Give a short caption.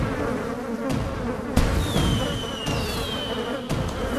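Fireworks going off.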